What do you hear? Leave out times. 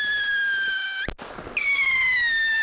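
Nico Phantom fireworks rockets whistling as they climb: three whistles starting one after another, each high and falling slowly in pitch, cut off with a short sharp crack as the rockets break.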